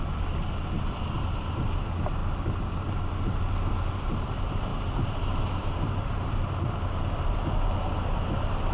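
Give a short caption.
Steady low rumble and hiss of a car's tyres and engine on a rain-soaked freeway, heard from inside the cabin, with rain on the car.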